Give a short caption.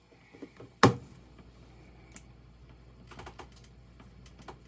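Scattered light taps and scratches of a king snake and the rat it is constricting shifting against the floor of a cardboard box.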